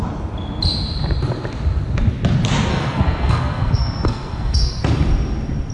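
Volleyball rally: a series of sharp smacks of hands and forearms on the ball, mixed with short, high sneaker squeaks on the court floor.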